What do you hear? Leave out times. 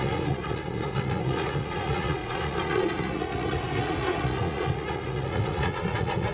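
Fishing boat's engine running steadily under way: a constant drone with an even pitch.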